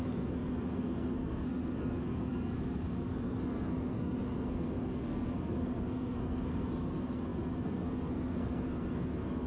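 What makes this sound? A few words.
engine room machinery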